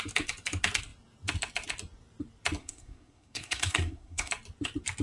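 Typing on a computer keyboard: several quick bursts of keystrokes with short pauses between them.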